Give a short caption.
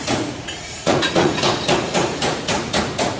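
Hydraulic box-section cutting press shearing steel square and rectangular tube in quick succession.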